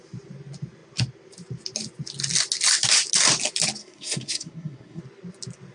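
A trading-card pack wrapper being torn open, with a loud burst of tearing and crinkling from about one and a half to three and a half seconds in. Small handling clicks and rustles of cards come before and after it.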